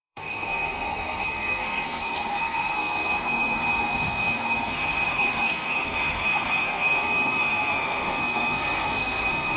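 An automatic nursery seeding machine running: a steady mechanical noise with a thin, high, constant whine, plus a couple of faint clicks.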